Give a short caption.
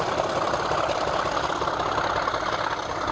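A pair of Class 37 diesel locomotives, each with an English Electric V12 engine and fitted with snowploughs, approaching, passing close by and running away.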